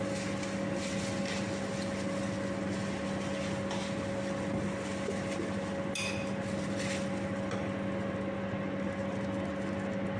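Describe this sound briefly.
Cooking utensils knocking and scraping against a cooking pot.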